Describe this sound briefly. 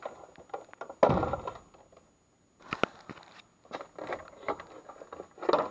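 Handling noise from removing a plastic condensate pump: PVC drain pipes pulled out of its inlets.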